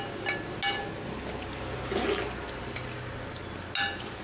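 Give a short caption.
A glass bowl clinking.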